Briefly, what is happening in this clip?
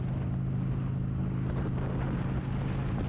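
Honda Shadow motorcycle's V-twin engine running at a steady cruising speed, with heavy wind rushing over the microphone.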